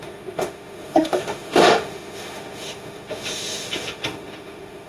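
Handling noise: scattered small clicks and taps, with one sharp knock a little under one and a half seconds in and a brief soft hiss near the middle.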